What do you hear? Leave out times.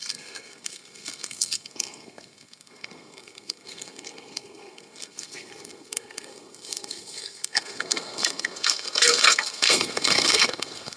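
Small sticks and kindling being handled, snapped and laid on a newly lit campfire. Scattered dry cracks and rustles.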